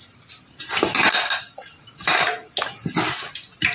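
Hand mixing spice- and flour-coated okra strips in an aluminium bowl: fingers scrape and rustle the wet coating against the metal in four uneven strokes.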